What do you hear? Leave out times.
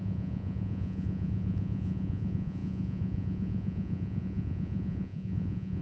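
Vehicle engine idling steadily with a low hum.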